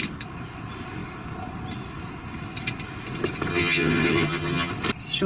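A metal cooking pot with its lid being handled and set onto a burning split-log Swedish torch stove: a few sharp clicks, then a burst of rustling, clattering handling noise about three to five seconds in.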